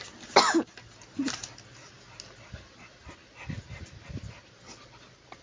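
A single cough about half a second in, then a few soft low grunts from the dogs lying on the floor.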